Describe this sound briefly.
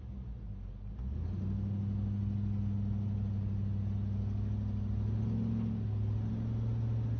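Chevy K10 rock crawler's engine running and revving under load as it crawls up over rock, the pitch shifting up and down.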